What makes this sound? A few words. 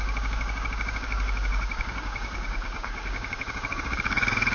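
motorcycle engine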